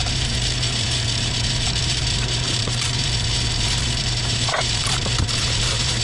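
Steady low hum under a few faint handling sounds as glued blue foam blocks are pressed together; about four and a half seconds in there is a brief squeak, then a single sharp knock as a 10 lb iron weight plate is set on top of the foam stack.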